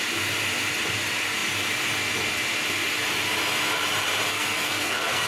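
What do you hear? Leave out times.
Milling machine spindle running while a small engraving cutter cuts lettering into a black-coated metal plate: a steady hiss with a faint hum.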